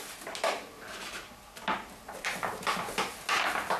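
Paper flour bag crinkling and rustling as flour is shaken out of it into a bowl, in a string of irregular crinkles, the loudest in the second half.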